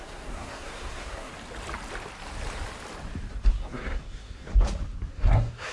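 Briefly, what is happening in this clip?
Outdoor noise with a low rumble, as of wind on the microphone.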